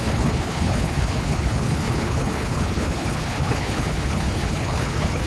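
Steady rushing roar of a large waterfall, Sandan-daki, running at high volume with rain and snowmelt.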